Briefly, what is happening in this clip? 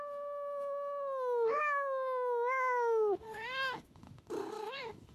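Domestic cat meowing.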